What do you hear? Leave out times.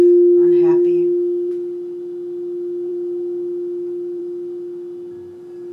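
Quartz crystal singing bowl sung with a mallet circled around its rim: one steady, pure tone that swells and fades in loudness. A voice comes in briefly a few times over it.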